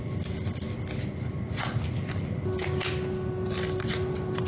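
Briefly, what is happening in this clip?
Plastic drinking straw drawn along a saw blade in short, irregular scraping strokes with a few sharper clicks, working the straw to curl it and mark it with a pattern.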